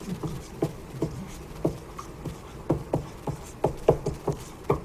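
Dry-erase marker writing letters on a whiteboard: a run of short, faint scratches and taps, several a second, as each stroke is drawn.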